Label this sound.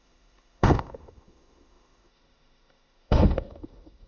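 speargun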